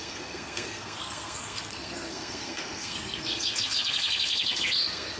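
A bird's rapid trill: a fast run of short high chirps, about a dozen a second, lasting around a second and a half past the middle and ending on a brief rising note, over faint scattered chirping.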